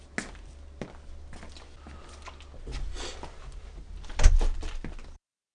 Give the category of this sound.
Sound effects > Objects / House appliances